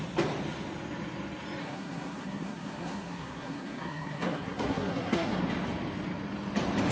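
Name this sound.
machinery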